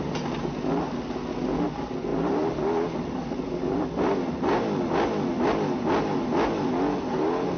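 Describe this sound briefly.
Honda RC211V MotoGP racing motorcycle's V5 engine revving, its pitch dropping and climbing again through gear changes.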